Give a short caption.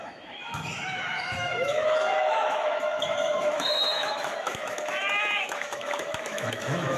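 Volleyball rally in an echoing gym hall: the ball is struck again and again, with players calling out.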